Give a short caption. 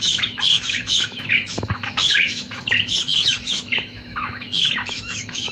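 Several budgerigars chattering and warbling in a cage: a dense, unbroken stream of quick high chirps and squawks.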